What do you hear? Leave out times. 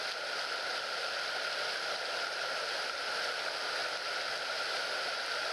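Steady rush of river rapids: a constant, unchanging hiss of churning white water.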